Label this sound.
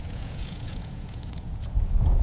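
wind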